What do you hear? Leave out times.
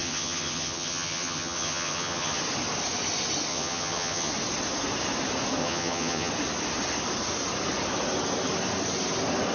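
Compressed-air blow gun blasting water out of a wet socket set and toolbox tray.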